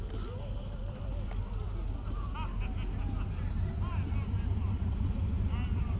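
Low, steady rumble of car engines rolling past at low speed. It grows louder toward the end as a Corvette draws close, with scattered crowd voices over it.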